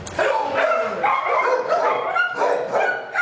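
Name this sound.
dog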